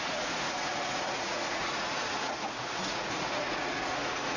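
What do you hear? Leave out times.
Matsuura RA-1F vertical machining center's automatic pallet changer cycling.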